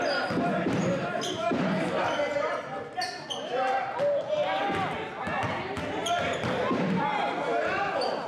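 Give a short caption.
Live basketball play on a hardwood gym floor: a ball dribbling, sneakers squeaking and players and spectators calling out, all echoing in the gym.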